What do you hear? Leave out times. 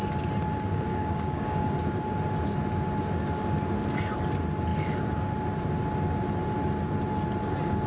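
Boeing 787 Dreamliner cabin noise during the climb after takeoff: the steady deep rush of the engines and airflow.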